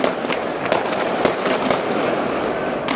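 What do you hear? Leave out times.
Fireworks display.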